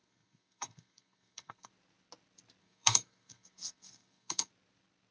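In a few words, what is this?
yawn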